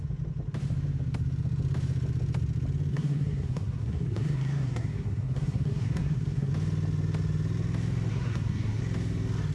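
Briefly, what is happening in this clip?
Parallel-twin adventure motorcycle engine running under way off-road, the revs rising and falling repeatedly as the throttle is worked. Frequent knocks and rattles run under it.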